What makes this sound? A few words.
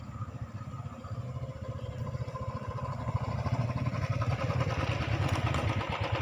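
motorcycle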